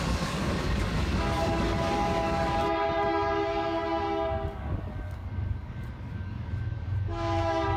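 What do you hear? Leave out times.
Diesel freight locomotive's multi-chime air horn blowing the grade-crossing signal, long, long, short, long, with each blast sounding several notes at once. The long final blast runs over the rising low rumble of the locomotive passing close by.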